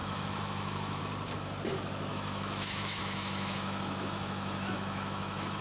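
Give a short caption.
A steady low hum of an engine running at idle.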